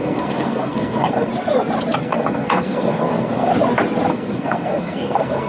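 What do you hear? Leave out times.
Irregular clicks and taps of a screwdriver working at the plastic top ring of a top-loading washing machine's tub.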